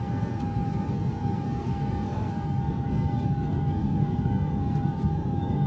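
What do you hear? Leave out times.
Cabin noise of a turboprop airliner in flight.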